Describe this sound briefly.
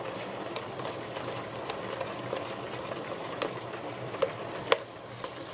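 Electric tabletop grinder running with its beater attachment churning thick urad dal batter in a stainless steel bowl: a steady motor hum under wet squelching, at the stage of beating the batter for bonda.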